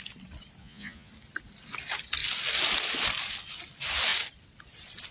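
Insects chirring steadily at a high pitch, pulsing for a while about half a second in. Grass and leaves rustle twice as the vegetation over the ground nest is pushed aside, about two and a half seconds in and again about a second and a half later.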